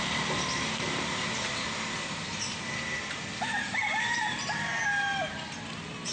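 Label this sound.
pocket bike engine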